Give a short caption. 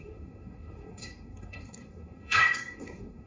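Close-up eating sounds of people eating curry and rice by hand: soft chewing, squishing and lip smacks.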